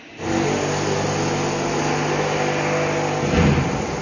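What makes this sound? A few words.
engine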